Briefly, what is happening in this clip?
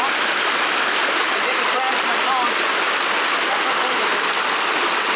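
Shallow creek water rushing steadily over rocks and a tangle of branches, an even, constant hiss.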